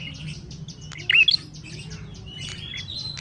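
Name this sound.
tailorbird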